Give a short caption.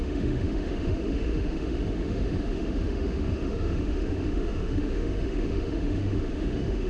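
Steady low rumble of a vehicle driving slowly along a snow-packed street, heard from on board: engine and tyre noise.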